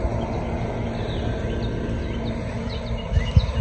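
Outdoor yard ambience: a steady low rumble with faint, scattered bird chirps, and a few low thumps near the end.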